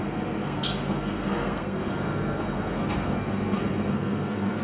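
Steady low mechanical hum of milk vending machines, with a couple of sharp clicks about a half and two and a half seconds in as a bottle is handled in the dispenser compartment.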